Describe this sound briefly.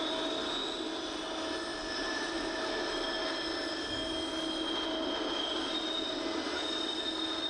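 Double-stack intermodal container train rolling past, its steel wheels squealing on the rail. Thin high-pitched squeal tones shift and come and go over a steady rolling noise.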